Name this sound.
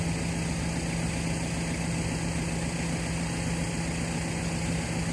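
engine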